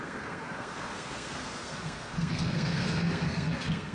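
Gale wind and rushing seas around a small sailboat heeling through big waves, with wind buffeting the microphone. About two seconds in, a louder gust and surge of water builds for a second and a half, then eases near the end.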